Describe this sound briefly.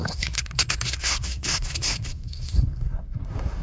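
Irregular scraping and rubbing handling noises over a steady low rumble.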